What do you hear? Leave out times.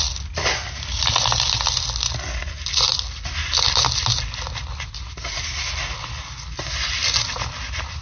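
Crushed mothball powder pouring and sliding in a plastic tub, a grainy hiss that comes in bursts.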